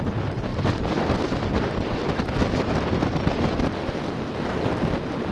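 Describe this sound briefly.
Wind rushing over the microphone of a camera on a moving bicycle: a steady, deep, noisy rush with no clear rhythm.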